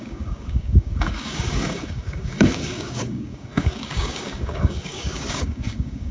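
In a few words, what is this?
snow sweeping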